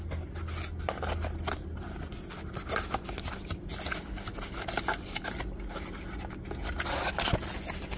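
Cardboard and plastic product packaging being opened and handled on a workbench: scattered small clicks, taps and rustles, with a faint low hum underneath.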